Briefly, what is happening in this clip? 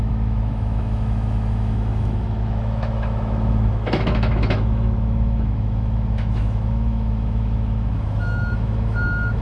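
John Deere 35G mini excavator's diesel engine running steadily.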